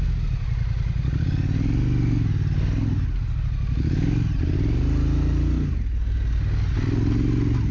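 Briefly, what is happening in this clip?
2019 Triumph Scrambler's parallel-twin engine running as the bike is ridden, under heavy low wind buffeting on the microphone.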